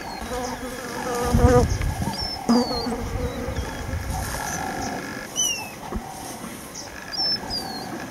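Insects buzzing steadily, with a handful of short, high, falling bird chirps and a brief low rumble about one and a half seconds in.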